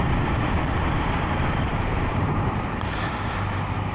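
Motorcycle engine running under way with steady wind and road noise, heard from the rider's position, easing gradually quieter as the bike slows and changes down towards a junction.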